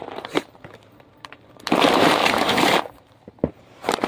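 A large dry dog food bag rustling and crinkling as it is handled and turned over, with scattered small clicks and one loud rustle lasting about a second, roughly two seconds in.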